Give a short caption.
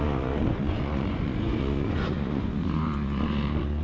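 Kawasaki KX250F motocross bike's single-cylinder four-stroke engine revving as it is ridden.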